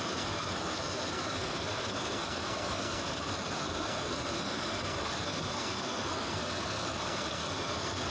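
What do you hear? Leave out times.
Small creek waterfall splashing over rocks into a pool.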